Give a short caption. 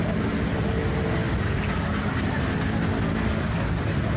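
Crickets chirring in a continuous, steady high-pitched trill, with a faint low murmur of distant activity underneath.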